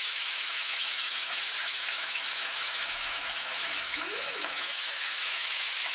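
Seasoned barracuda slices frying in a hot pan: a steady, loud sizzle.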